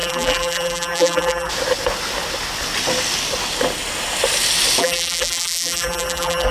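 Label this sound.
ambience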